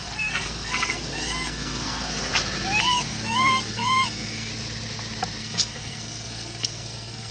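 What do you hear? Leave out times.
Baby long-tailed macaque giving short high squeaky calls, each rising and falling in pitch, in quick runs of two or three, repeated several times.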